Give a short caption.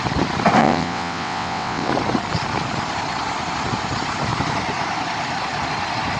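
Mobile crane's diesel engine running steadily while it holds an aircraft fuselage section on its slings.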